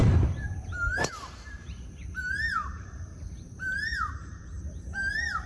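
A golf driver strikes a ball off the tee: a single sharp click about a second in, just after a brief rushing swell of noise. A bird calls over and over, a rising-then-falling note about every second and a half.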